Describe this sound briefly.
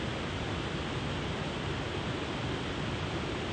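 Wide, tiered waterfall spilling over rock ledges into a shallow river: a steady, unbroken rush of water.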